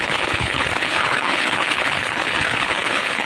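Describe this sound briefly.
Heavy rain falling steadily on wet paved ground: a dense, even hiss of splashing drops.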